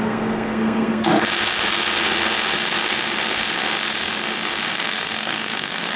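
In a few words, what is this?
welder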